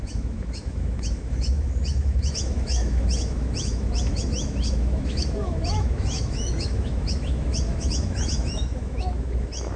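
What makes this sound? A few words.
bird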